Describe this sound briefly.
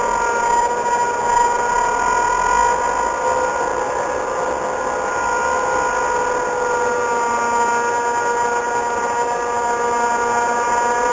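BOMAG BW 213 DH padfoot single-drum roller running while compacting soil, heard from inside its cab: a steady machine whine with a fairly high pitch over the running noise.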